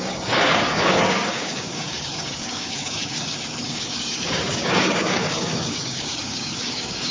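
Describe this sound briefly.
CNC tube-sheet drilling machine's spindle drilling holes in a tube sheet under coolant spray.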